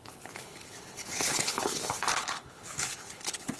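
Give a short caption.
Paper booklets and leaflets being handled and flipped: rustling with many short, crisp flaps and clicks.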